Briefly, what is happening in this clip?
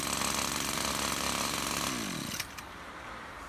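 Maruyama MS053D-20 backpack power sprayer's small two-stroke engine running steadily while the wand sprays mist.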